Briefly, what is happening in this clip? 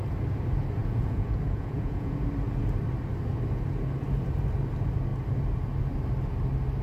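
Steady low rumble of a car on the move, engine and road noise, with two faint clicks.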